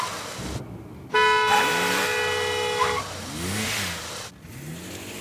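A car horn sounds one long, steady blast about one and a half seconds in, lasting nearly two seconds. Around it a car engine rises and falls in pitch.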